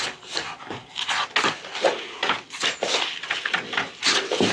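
Pages of a thick paperback textbook being flipped one after another: a quick, irregular run of light papery flicks and rustles.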